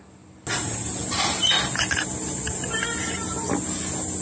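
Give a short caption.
Short clicks and taps of a small gear motor's metal parts, its rotor and stator plate, being handled and pulled apart.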